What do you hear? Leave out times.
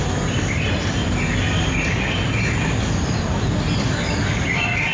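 Early-morning birds calling in short, repeated trilled phrases.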